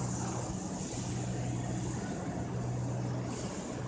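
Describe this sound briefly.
Machine-shop floor noise from running CNC machining centres.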